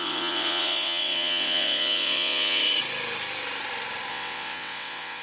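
A vehicle horn held in one long steady blast that cuts off about three seconds in and starts again just before the end, over small engines idling.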